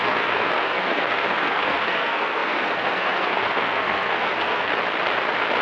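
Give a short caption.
Cessna 172 Skyhawk cabin noise on the approach to land: the engine and propeller running with the rush of airflow, a steady even noise without distinct tones.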